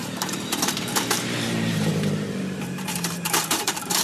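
Metal tongs clicking and rattling on a wire charcoal grill while banana-leaf-wrapped sticky rice packets are turned, a quick irregular run of clicks. A low drone slowly falls in pitch in the middle.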